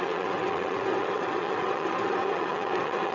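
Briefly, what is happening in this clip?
Car engine and tyre noise inside the cabin.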